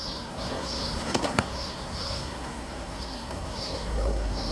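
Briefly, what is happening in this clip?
Birds singing.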